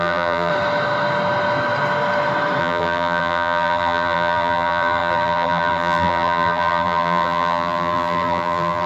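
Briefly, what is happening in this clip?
Model railway locomotives running on an electrified OO layout, giving a steady whining hum of several held tones over a background hall murmur.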